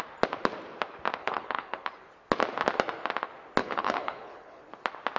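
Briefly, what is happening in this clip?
Starmine fireworks barrage: shells bursting in quick succession, many sharp bangs over swells of crackling hiss.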